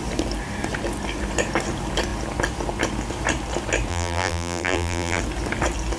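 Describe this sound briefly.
Close-miked chewing of soft boiled gyurza dumplings: irregular wet mouth clicks and smacks, over a faint steady low hum.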